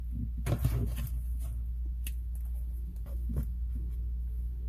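Plastic-sleeved sticker packs and small paper pads being handled and set down on a desk: a cluster of crinkling and light taps about a second in, then a few single soft taps, over a steady low hum.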